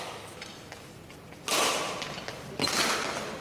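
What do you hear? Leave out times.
Badminton rally.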